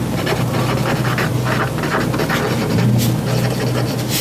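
Felt-tip marker writing on paper: faint, quick scratching strokes of the tip as words are written out.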